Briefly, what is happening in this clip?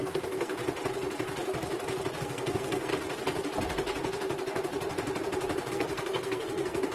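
CNY portable computerized embroidery machine stitching a design at full speed: a steady rapid needle clatter over a constant motor hum.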